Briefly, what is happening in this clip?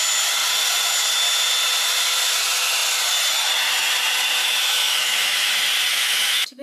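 Bondi Boost Blowout Tool, a hot-air brush, running steadily as it blows air through the hair: a loud rush of air with a thin high whine from its motor.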